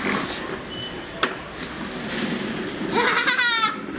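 A young child's high-pitched excited voice about three seconds in, a short squeal or laugh, over a steady background hubbub, with a sharp click about one and a half seconds in.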